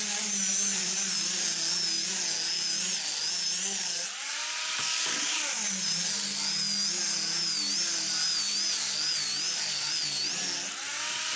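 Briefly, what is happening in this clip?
Hand-held electric sander with a round sanding disc running against a rough wood board, a steady whine that wavers in pitch.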